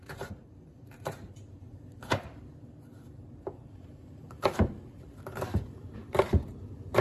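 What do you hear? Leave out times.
Chef's knife chopping a green bell pepper on a cutting board.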